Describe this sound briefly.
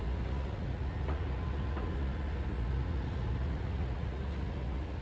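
Komatsu excavator's diesel engine running steadily with a low drone, with a few faint clicks over it.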